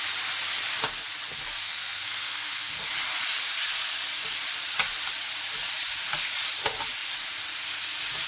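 Rice sizzling in hot oil and tomato sofrito in a paella pan, toasting before the broth is added, as a metal spoon stirs it. The hiss is steady, with a few sharp clicks of the spoon against the pan.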